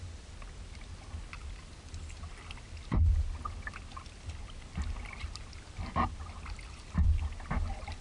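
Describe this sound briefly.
A kayak under way on choppy water.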